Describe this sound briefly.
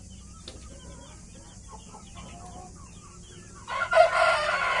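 Australorp and Brahma chicks peeping continually around a broody hen, with occasional chicken calls.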